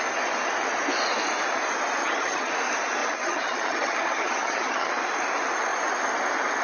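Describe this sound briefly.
Steady heavy rain.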